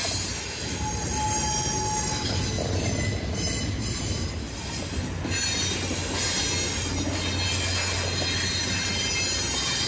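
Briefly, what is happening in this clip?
Double-stack intermodal well cars of a freight train rolling past close by: a steady low rumble of wheels on rail.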